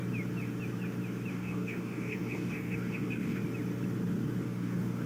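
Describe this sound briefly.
Osprey calling.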